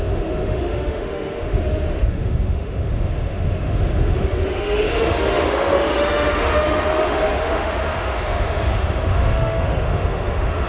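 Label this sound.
jet engine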